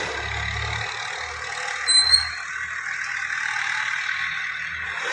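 Steady machine hum, with a brief high-pitched squeak about two seconds in.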